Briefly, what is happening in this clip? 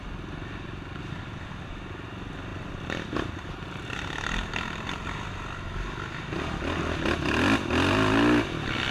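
Racing ATV engine heard close up from the quad itself, revving up and down over and over as the throttle is worked through the trail, with knocks and rattles from the chassis over bumps.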